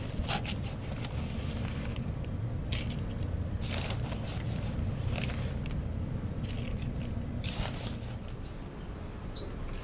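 Potting mix being scooped by a gloved hand out of a plastic bag into a plastic pot: irregular crunchy scrapes and rustles with the bag crinkling.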